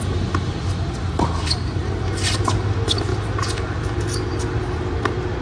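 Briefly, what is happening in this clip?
Tennis ball struck on an outdoor hard court.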